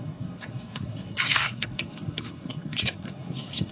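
Paper pages and tags of a handmade junk journal rustling as they are turned and handled. One louder swish comes about one and a half seconds in, then softer rustles and light taps.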